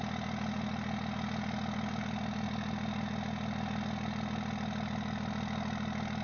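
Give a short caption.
Cummins 24-valve 5.9 L inline-six turbodiesel in a Dodge Ram 2500 idling steadily, cold, in sub-zero air shortly after a cold start.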